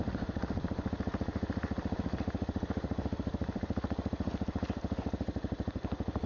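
Hawk 250's single-cylinder engine idling with an even, rapid putter.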